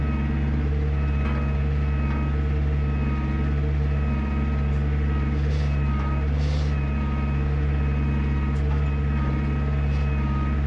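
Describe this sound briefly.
Skid steer engine running steadily at a constant speed, with a few faint knocks now and then.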